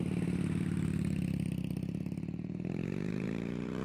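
Harley-Davidson V-twin motorcycle engine running with a steady pulsing beat, then revving up near the end.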